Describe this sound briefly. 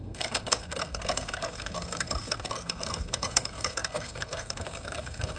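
Flour-and-water pancake batter being stirred fast in a bowl, the utensil scraping and tapping against the bowl in quick clicks.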